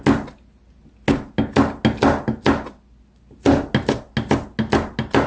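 Kitchen knife chopping a red chili pepper finely on a plastic cutting board: quick blade strikes on the board, about four a second, in three runs with short pauses between.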